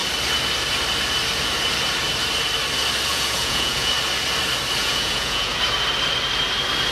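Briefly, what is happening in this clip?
TriCat 45M high-speed catamaran's gas turbines running at manoeuvring power: a steady high whine over a constant rushing noise from the waterjets.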